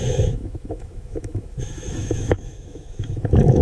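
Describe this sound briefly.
Scuba diver breathing through a regulator, heard underwater.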